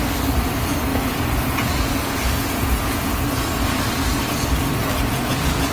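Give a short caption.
Flour and melted butter cooking into a roux in a nonstick frying pan, stirred and scraped with a wooden spatula: a steady low hiss and rumble.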